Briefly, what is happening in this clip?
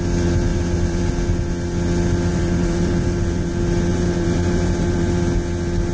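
Motorboat engine running steadily under way, a constant droning hum, with wind noise over the microphone.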